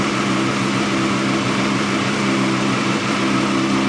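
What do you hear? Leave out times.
Yamaha R6's inline-four engine idling steadily through a LeoVince LV-10 slip-on exhaust.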